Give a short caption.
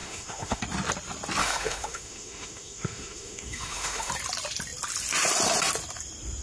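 A steel shovel digging gravel out of knee-deep muddy water: water sloshing and splashing.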